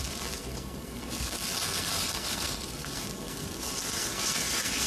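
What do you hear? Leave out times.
Plastic-gloved hand rubbing minced garlic into a raw beef brisket: wet smearing and the glove crinkling, coming and going in swells.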